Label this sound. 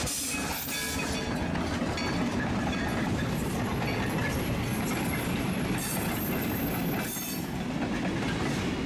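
steam locomotive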